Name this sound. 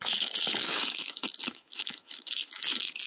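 footsteps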